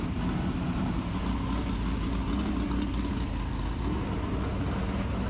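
Dirt super late model race car's V8 engine running at low speed as the car rolls out of the pits: a loud, steady, deep rumble.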